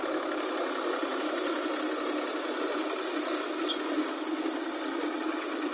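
Diesel farm tractor engine running steadily at low speed while pulling a trailer loaded with earth, with one short click about three and a half seconds in.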